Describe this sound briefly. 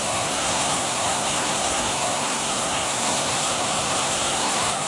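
Water gushing out of a culvert pipe and tumbling over rocks into a creek: a loud, steady rush of white water.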